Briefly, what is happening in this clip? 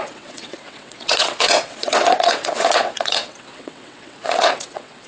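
A dog nosing at a plastic treat puzzle toy, working its caps and compartments, giving irregular bursts of plastic clacking and scraping with a few louder knocks.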